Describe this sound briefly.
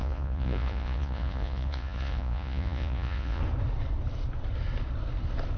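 A mountain bike being ridden along a trail, with wind rumbling on the microphone and frequent short rattles and knocks from the bike.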